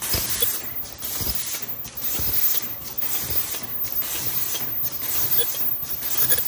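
Automatic N95 mask-making machine running: a continuous mechanical clatter of rollers and moving parts, with a regular thump about once a second from the machine's cycle.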